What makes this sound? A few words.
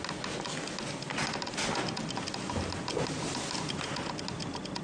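clicks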